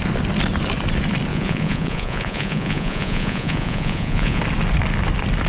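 Bicycle tyres rolling over a gravel path: a steady crunching crackle of loose stones with many small sharp clicks, over a low rumble.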